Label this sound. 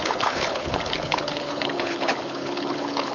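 boat motor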